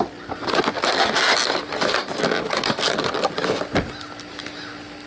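Paper and cardboard packaging rustling and crinkling as a printed guide pack is lifted out of a phone box and handled, with a few sharp clicks; it dies down about three and a half seconds in.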